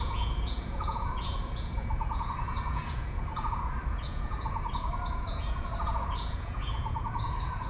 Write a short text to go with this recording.
Sitting in the park, Construction noise, Birdsong, Insects sound, Aircraft flying through, Binaural recordings